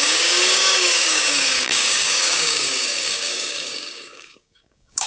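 Makita 7104L chain mortiser running free with nothing in the cut, its chain freshly oiled: the motor and chain run up, then wind down and coast to a stop about four seconds in. Two short clicks follow near the end.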